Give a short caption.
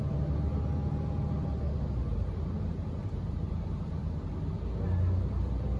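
Interior ride noise of a 2017 Gillig BRT transit bus underway: a steady low engine and road rumble, with a faint whine that slides up and down in pitch as the bus changes speed.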